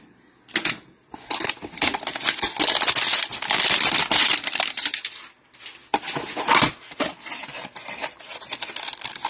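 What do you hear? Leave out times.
A cardboard Prizm trading-card hanger box being torn open and its stack of cards slid out.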